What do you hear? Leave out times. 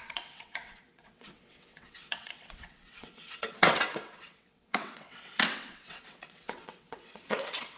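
Wrench clinking and scraping on metal while the M10 bolts holding a riding mower's engine cooling fan are broken loose and turned out: irregular metallic clicks and rattles.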